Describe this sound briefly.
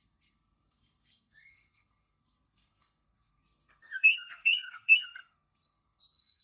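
Cockatiel whistling and chirping in short bursts, with pauses between them.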